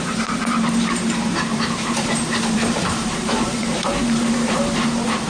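Dog panting quietly over a steady low hum, with a few sharp clicks about half a second in and again about four seconds in.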